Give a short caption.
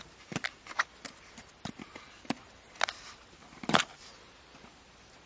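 A small blue digging tool scraping and chipping at a crumbly dig-kit block that has been soaked in water to soften it, with irregular scratches and clicks.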